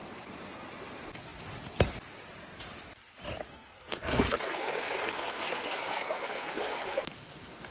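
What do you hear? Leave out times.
A knife cutting vegetables on a wooden board, heard as a series of sharp clicks.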